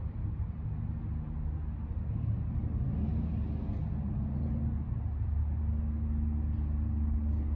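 1971 Chevrolet C10's engine running shortly after a cold start, a steady low sound that rises and falls in pitch briefly about two and a half seconds in, then settles steady again.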